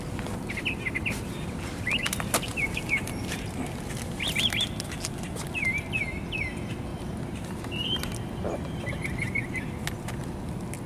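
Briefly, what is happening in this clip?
A bird chirping outdoors.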